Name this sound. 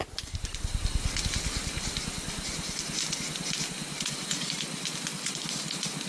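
campfire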